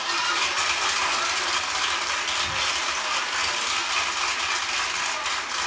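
Live audience laughing and applauding on a 1967 comedy record playing on a turntable, a dense steady patter that follows a punchline.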